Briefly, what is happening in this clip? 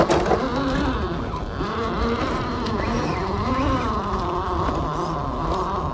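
Small electric motor and gearbox of an RC rock crawler whining, the pitch rising and falling with the throttle as the truck climbs over rock.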